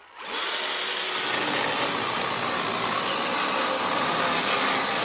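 Corded Makita electric chainsaw, rebuilt to run on 24 V, starts about half a second in and runs steadily under load as its chain cuts through a dry wooden beam.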